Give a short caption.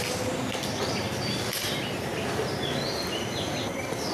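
Outdoor ambience.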